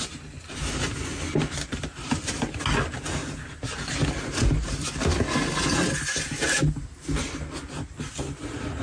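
Card sleeve sliding off a watch box by hand: uneven papery rubbing and rustling, with a few light knocks of the box in the hands.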